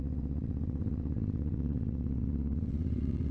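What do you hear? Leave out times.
Yamaha Ténéré 700's parallel-twin engine running at low speed.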